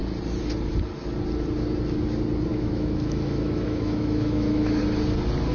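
A motor vehicle engine running steadily, a low rumble with a steady hum that holds at one pitch.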